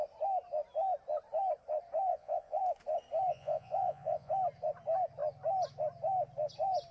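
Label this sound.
dove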